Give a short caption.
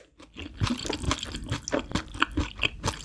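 Close-miked eating sounds: wet chewing of Chapagetti black bean noodles and crunching of green onion kimchi, a dense run of small clicks and smacks.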